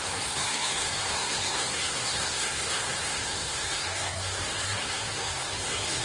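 A loud, steady rushing hiss from a burning car, with a faint low hum beneath it.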